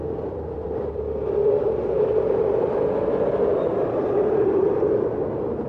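Street traffic at an intersection: a city bus driving across and away, then cars passing. It makes a continuous droning rumble that grows louder in the middle.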